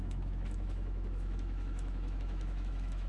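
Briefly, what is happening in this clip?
Diesel engine of a heavily loaded log truck running steadily as it works up a muddy slope with its wheels in deep mud.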